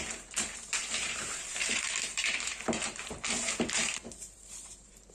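Wooden spoon stirring thick chocolate-chip cookie dough in a plastic mixing bowl: a squelching, scraping noise with a few knocks of the spoon against the bowl, dying down about four seconds in.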